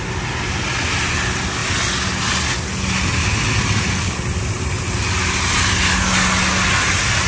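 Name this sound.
hose nozzle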